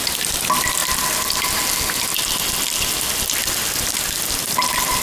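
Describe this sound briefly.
Cave ambience: water dripping in a cave.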